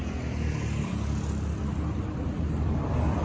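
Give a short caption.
City street traffic.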